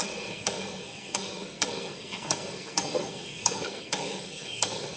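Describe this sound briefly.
Small narrow gauge steam tank locomotive working slowly under load.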